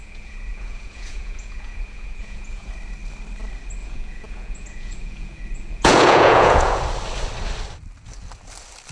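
Insects chirping steadily, then, about six seconds in, a single loud rifle shot whose echo dies away over about two seconds: the shot that drops the feral hog.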